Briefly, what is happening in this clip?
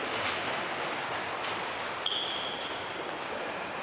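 Steady rushing noise with footfalls while running with a handheld camera down an echoing stone corridor.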